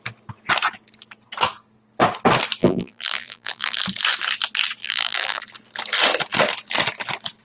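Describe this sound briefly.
Plastic wrapping crinkling and tearing and cardboard scraping as a sealed box of Inception football cards is opened by hand.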